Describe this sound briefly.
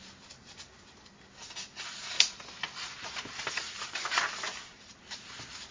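Sketchbook pages being turned by hand: soft paper rustles and flicks.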